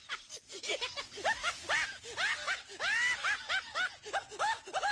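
High-pitched laughter: a quick, rhythmic run of short 'ha' syllables, each rising and falling in pitch, about three or four a second.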